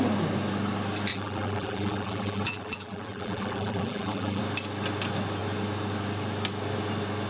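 Metal lathe with a four-jaw chuck running down, its pitch falling at the start, then a steady machine hum with a handful of sharp metal clinks. The hum cuts off suddenly near the end.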